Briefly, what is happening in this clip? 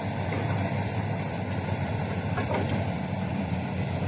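Heavy diesel earthmoving machinery running steadily: a crawler bulldozer working soil and an excavator. There are several sharp clanks.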